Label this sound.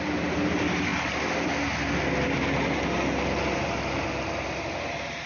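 rushing water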